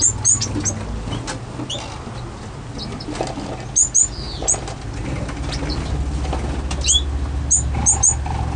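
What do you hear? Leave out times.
Small aviary finches chirping: short, very high-pitched chirps in quick clusters, coming on and off throughout, over a faint low rumble.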